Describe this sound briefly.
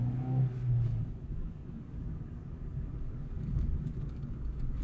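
Acura RSX driving, heard from inside the cabin: a steady low rumble of engine and road noise that swells and eases with speed.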